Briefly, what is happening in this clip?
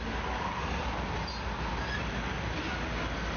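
Norfolk Southern freight train rolling past at close range.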